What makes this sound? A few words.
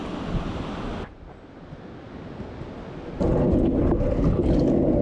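scooter wheels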